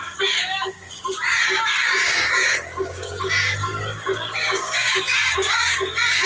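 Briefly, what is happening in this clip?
A large flock of crows cawing together, many overlapping calls at once.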